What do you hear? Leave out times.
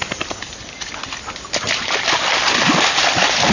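Dogs moving about in a shallow stream and along its bank, over the rush of flowing water.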